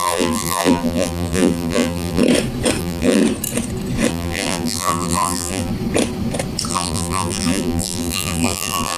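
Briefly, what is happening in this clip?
Hard clear ice being bitten and chewed.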